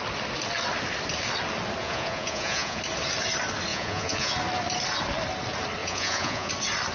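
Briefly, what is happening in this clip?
A spatula stirring and scraping chopped bottle gourd in a pan over a steady sizzle, with irregular scrapes and clicks throughout, as sugar and ground rice paste are mixed in.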